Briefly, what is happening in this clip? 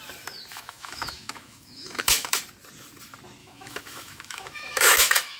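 Plastic toy guns clicking and knocking as they are picked up and handled, a string of separate sharp clicks.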